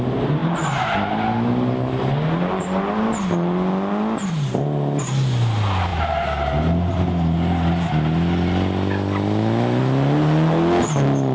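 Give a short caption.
Drift car engine revving hard and dropping back over and over as the car slides, the engine pitch climbing and falling many times, with bursts of tyre screech and a few sharp cracks.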